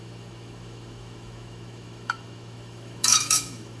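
Steady low hum with a single light click about halfway, then a brief clatter of a metal spoon clinking against cookware a little past three seconds in.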